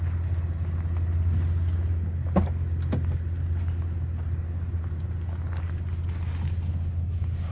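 1990 Acura Legend's V6 engine idling steadily, with a sharp click and a second knock about two and a half seconds in as the driver's door is opened.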